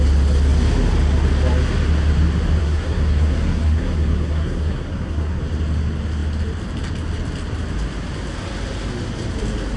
En terrasse, jour de pluie / Cornimont, France - En terrasse, jour de pluie.
Dans le cadre de l’appel à projet culturel du Parc naturel régional des Ballons des Vosges “Mon village et l’artiste”.